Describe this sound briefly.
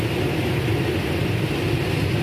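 Car wash air dryer blowers running on the car, heard from inside the cabin: a loud, steady rush of air.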